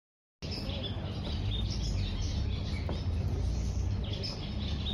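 Silence for about a second, then outdoor ambience: many small birds chirping over a low, steady background rumble.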